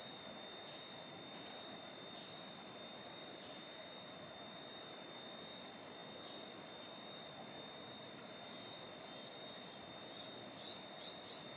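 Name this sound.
insects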